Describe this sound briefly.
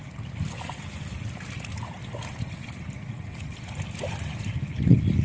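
Shallow water trickling steadily as it drains through a narrow channel cut in a mud bank.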